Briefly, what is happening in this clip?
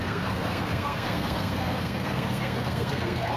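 Police motorcycle engine running steadily at idle, a low hum, under the talk of a crowd of onlookers.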